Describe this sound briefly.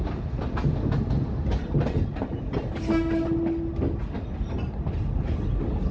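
Alishan Forest Railway narrow-gauge train running slowly, heard from on board: a steady rumble with wheels clacking over rail joints.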